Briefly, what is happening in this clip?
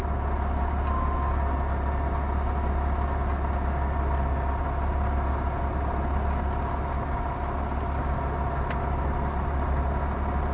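Pipistrel Virus light aircraft's Rotax 912 four-cylinder engine and propeller running at low power while taxiing, heard from inside the cockpit.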